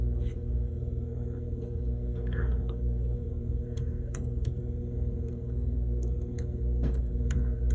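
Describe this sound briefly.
Laptop keyboard typing.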